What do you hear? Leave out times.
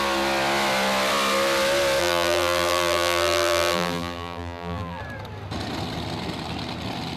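Modified 4x4 pulling truck's engine under full load.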